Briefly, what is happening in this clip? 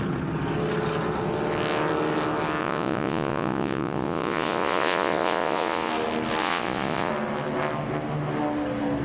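Four North American Harvard trainers flying overhead in formation, their nine-cylinder Pratt & Whitney Wasp radial engines and propellers droning.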